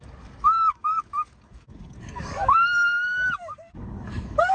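A young woman shrieking in fright: three short high-pitched squeals about a second in, then one long high scream that falls away at its end, and another shorter cry near the end.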